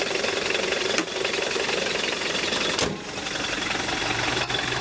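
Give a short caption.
The 1989 Mitsubishi Pajero's intercooled turbo-diesel engine idling steadily.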